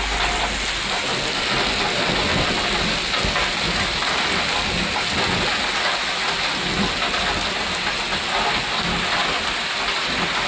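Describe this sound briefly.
Steady rain falling in a thunderstorm, with scattered drips and patters on nearby surfaces.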